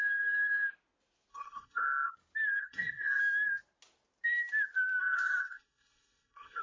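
A person whistling a tune in short, clear, held phrases, with gaps between them. A sharp click comes about two and a half seconds in.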